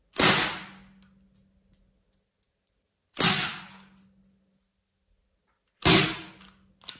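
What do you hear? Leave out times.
KJ Works Ruger Mk1 green-gas airsoft pistol firing four single shots at uneven intervals, each a sharp crack with a short faint ring after it. Two small clicks come just before the last shot.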